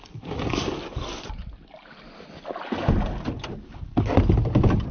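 Handling noise: a series of irregular scuffs and knocks as a portable outboard fuel tank and its fuel line are handled and moved into the boat.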